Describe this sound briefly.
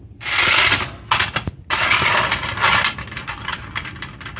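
Electric impact wrench driving the screw of a Toyota scissor jack through an adapter, run in about eight short bursts, with smaller metal clicks and clinks from handling the jack between them.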